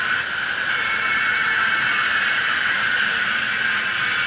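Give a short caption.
Steady rushing noise of a longline fishing boat underway at sea: engine running and water churning in the wake, without a break.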